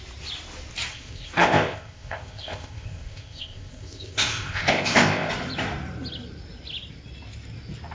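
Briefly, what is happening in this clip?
Small birds chirping in the background.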